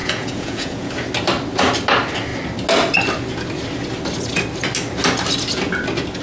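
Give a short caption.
Irregular light metallic clinks and clanks as the sheet-metal pan of a radiant surface heating element is handled and pushed into its mounting on a glass-top electric range.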